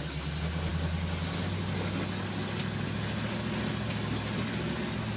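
Rock crawler buggy's engine running steadily at low revs while the buggy crawls up a steep rock ledge, with a steady high hiss alongside.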